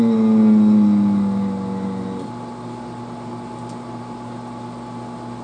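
A man's long, held hesitation hum, falling slightly in pitch for about two and a half seconds and then breaking off, followed by a steady low hum of room equipment.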